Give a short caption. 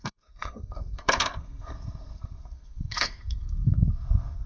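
Food-preparation sounds of utensils.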